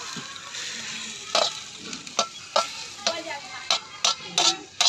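Metal spatula stirring fenugreek greens in a black wok, knocking and scraping against the pan in sharp strokes about every half second from about one and a half seconds in, over a soft sizzle of the greens frying.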